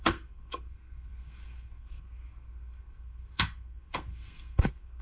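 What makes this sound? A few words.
light switch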